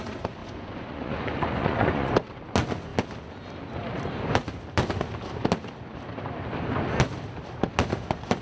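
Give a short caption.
Aerial fireworks display: a rapid, uneven string of sharp shell bangs.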